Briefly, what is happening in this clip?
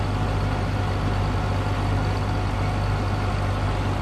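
Farm tractor engine running steadily under way, heard from the tractor's seat.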